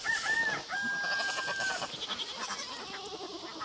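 A rooster crowing: a few short rising-and-falling notes, then one long held note that ends about two seconds in.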